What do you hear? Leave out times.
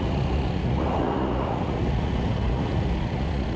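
Motorcycle engine running under way, with heavy wind rumble on the microphone. The revs rise and fall several times as the bike accelerates and shifts.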